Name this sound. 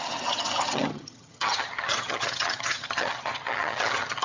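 water dispenser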